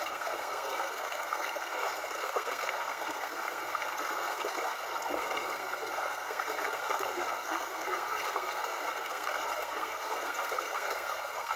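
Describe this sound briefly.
Shallow river running over rocks: a steady babbling of water.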